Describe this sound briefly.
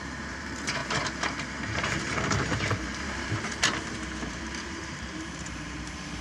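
Komatsu PC78US mini excavator's diesel engine running steadily under working load as its bucket digs through rocky soil.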